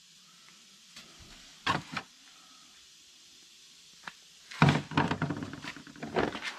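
Battery cable, terminal ends and small metal hardware being handled on a workbench beside a socket set. A double knock comes about two seconds in, then a run of irregular clattering and knocking in the second half.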